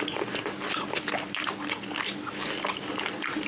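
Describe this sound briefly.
Close-miked eating sounds of fish curry with rice: steady chewing with many quick, wet clicks and smacks of the mouth.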